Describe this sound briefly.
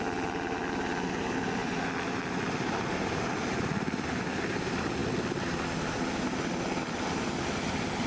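HH-60W Jolly Green II helicopter running: its twin turboshaft engines whine steadily over dense rotor noise.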